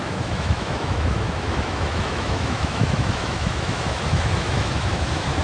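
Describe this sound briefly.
Surf breaking and washing up a sandy beach, the noise swelling and fading with each wave, with wind buffeting the microphone.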